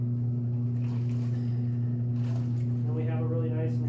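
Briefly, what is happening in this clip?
Steady low hum of an electric motor running, unchanging in pitch and level.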